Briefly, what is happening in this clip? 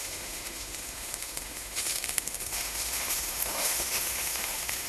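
Fish pieces shallow-frying in oil in a wok, a steady sizzle, while a metal spoon scrapes and turns them.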